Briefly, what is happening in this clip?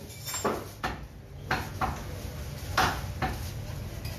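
Meat cleaver chopping down onto a wooden butcher's block.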